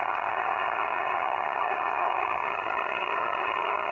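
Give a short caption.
Elecraft KX2 HF transceiver's speaker giving steady receiver static and hiss, narrowed by the sideband filter, as it is tuned across the 40-metre phone band, with few readable signals.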